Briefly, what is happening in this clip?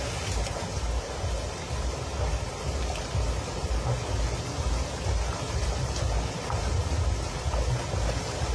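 River water rushing steadily over a small waterfall, with a deep rumble underneath and bodies moving in the shallows.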